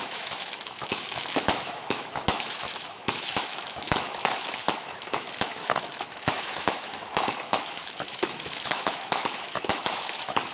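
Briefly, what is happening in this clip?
Fireworks going off.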